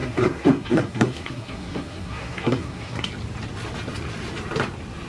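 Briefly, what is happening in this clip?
Close-miked eating sounds: chewing and lip smacking of crunchy-shell tacos and soft burritos.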